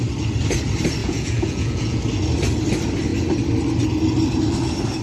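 Electric multiple-unit passenger train passing at speed: a steady rumble of wheels on rails, with a few sharp clacks as wheels cross rail joints.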